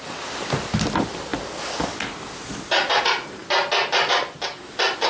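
A two-way radio (walkie-talkie) giving off short crackling, buzzy bursts, several a second, from about two and a half seconds in until near the end, after a few soft knocks about half a second in.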